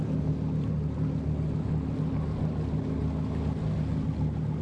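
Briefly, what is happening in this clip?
Motorboat engine running steadily, with wind and water noise over it.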